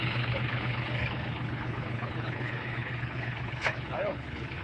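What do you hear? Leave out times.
A steady low mechanical hum, like an engine running at idle.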